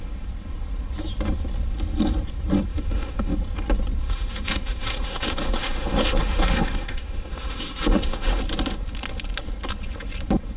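A knife working on a plastic cutting board while dry onion skin is cut and peeled: a run of quick taps and papery crackles, thickest in the middle.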